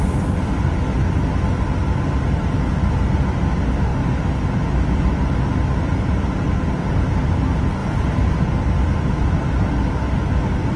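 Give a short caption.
Class 166 diesel multiple unit heard from inside the carriage: a steady low engine and running rumble.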